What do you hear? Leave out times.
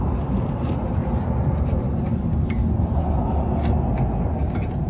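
A few light clicks and taps of hands working at a rear brake caliper and its pad wear sensor wire, over a steady low background rumble.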